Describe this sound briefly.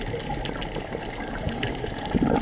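Underwater scuba breathing.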